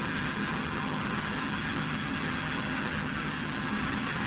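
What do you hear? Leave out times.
Handheld power grinder or sander running continuously, a loud steady hiss with a high motor whine.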